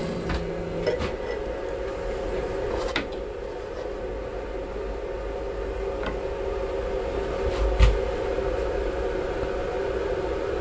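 3-axis CNC milling machine humming steadily with no cutting, and a few sharp metallic clicks and knocks as the machined aluminium part is handled. The loudest click comes about seven and a half seconds in.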